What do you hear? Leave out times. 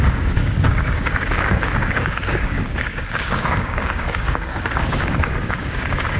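Mountain bike descending rocky dirt singletrack, heard from a helmet camera: a continuous low rumble of wind buffeting the microphone and tyres rolling over dirt and stones, broken by many small clicks and rattles from the bike over the rough ground.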